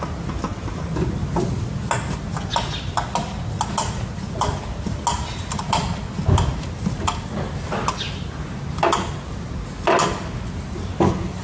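Light, sharp clicks and small knocks, about one every half second to second, as a new spin-on oil filter is screwed onto its mount by hand, with a few louder knocks near the end.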